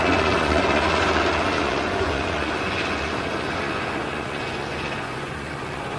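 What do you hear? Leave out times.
Sikorsky MH-60S Sea Hawk helicopter in flight, its rotor and twin turboshaft engines giving a steady dense roar that fades as it flies away.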